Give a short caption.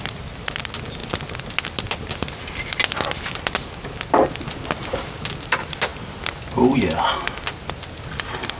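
Wood fire crackling in a small fireplace, with irregular sharp pops and snaps throughout.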